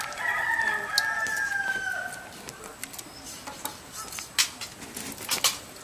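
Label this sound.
rooster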